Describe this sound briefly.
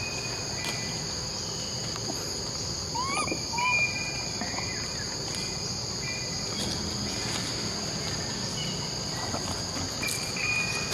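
Steady high-pitched insect chorus, with a few short rising chirps scattered through it.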